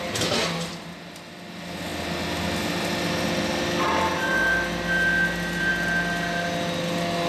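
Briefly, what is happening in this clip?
Vertical hydraulic briquetting press for metal chips running: a steady hum from its motor and hydraulics.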